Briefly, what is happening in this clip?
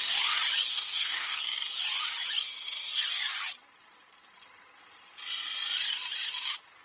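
Steel knife blade held against a pedal-driven grinding wheel on a bicycle: a harsh hissing scrape of metal on stone.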